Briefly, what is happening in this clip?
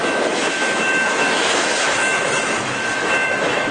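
Long freight train of double-stack container cars and autoracks rolling past.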